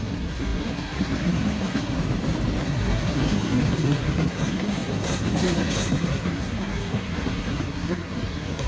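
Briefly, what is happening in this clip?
Freight train of open-top hopper and gondola cars rolling past close by: a steady rumble of steel wheels on rail, with clicks and clatter as the wheels cross rail joints.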